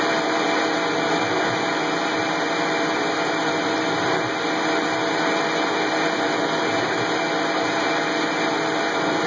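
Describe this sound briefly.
CNC-converted Grizzly G4002 metal lathe running a threading cycle on a steel shoulder-bolt blank under flood coolant.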